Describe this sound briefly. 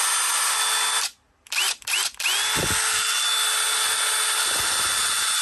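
DeWalt DCF887 brushless impact driver run free with no bit and no load, giving a steady motor whine with no hammering.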